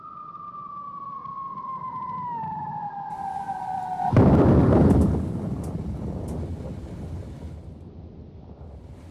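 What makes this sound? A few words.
bomb explosion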